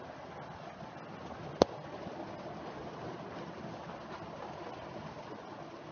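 Two 7mm-scale model Somerset & Dorset 7F 2-8-0 locomotives running double-headed with a train of coaches: a steady rumble of wheels and motors on the track, with one sharp click about one and a half seconds in.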